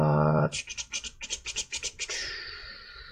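A short hummed "mm", then a quick run of about ten scratchy strokes, about six a second, close to a microphone.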